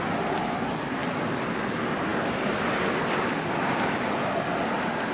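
Road traffic passing on a highway bridge: a steady rushing noise that swells slightly near the middle.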